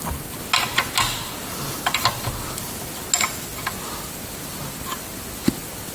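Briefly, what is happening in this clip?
Ring spanner on the crankshaft sprocket bolt clicking as the engine is turned over by hand toward its timing mark.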